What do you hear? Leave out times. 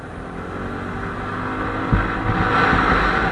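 Motorcycle engine running on the move, its pitch gliding slightly, with wind and road noise on the mounted camera.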